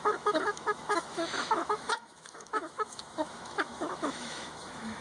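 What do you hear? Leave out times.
Several hens clucking softly in many short, quick notes while dust bathing together.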